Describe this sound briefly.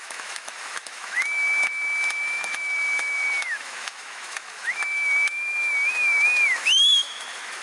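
Audience applauding, with loud whistling from someone in the crowd: two long, high held whistles.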